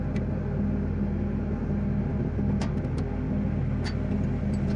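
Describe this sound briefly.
An engine running at a steady speed, a constant low drone, with a few light metallic clicks of a spanner on a belt tensioner pulley scattered through it.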